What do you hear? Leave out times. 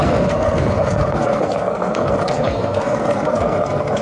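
Skateboard wheels rolling steadily over stone paving slabs: a continuous rumble with a few light clicks from the board.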